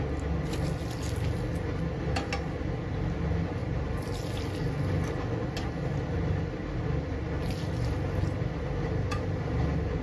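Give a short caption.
A steady low rushing noise with a faint hum, with a few brief clicks and short hissy bursts scattered through it.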